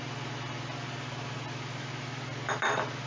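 A single dish clink about two and a half seconds in, as a small ceramic bowl is set down after pouring beaten eggs, over a steady low hum.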